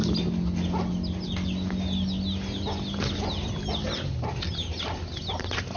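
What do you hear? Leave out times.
Chicks peeping continuously in many short, high, falling chirps, with chickens clucking.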